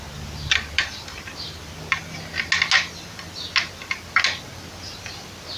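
Light, irregular clicks and taps, about eight of them and bunched between a half and four and a half seconds in, from a Bburago 1/32 diecast Alfa Romeo Giulietta model car being turned over in the hands.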